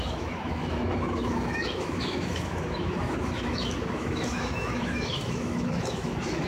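Street ambience: a steady low rumble of idling vehicle engines, with birds chirping again and again over it.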